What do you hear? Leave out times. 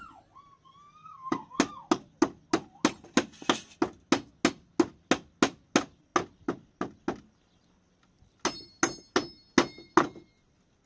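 Hammer driving nails.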